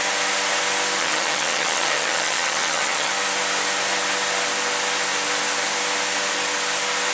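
Steady hiss with a low, constant hum under it and nothing else happening: the room tone of a quiet, dark room.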